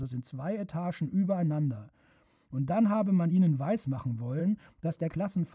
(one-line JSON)
{"title": "bei wahlhausen - im werratal", "date": "2009-08-08 22:49:00", "description": "Produktion: Deutschlandradio Kultur/Norddeutscher Rundfunk 2009", "latitude": "51.29", "longitude": "9.98", "altitude": "156", "timezone": "Europe/Berlin"}